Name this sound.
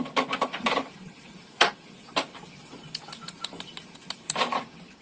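mouth clicks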